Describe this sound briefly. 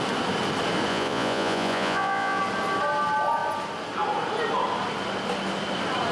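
Busy subway station: crowd chatter and train noise in an underground platform.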